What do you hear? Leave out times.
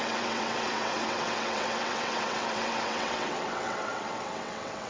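Pullman-Standard R46 subway train moving through the station: wheels clattering and rattling on the rails with scattered metallic clicks.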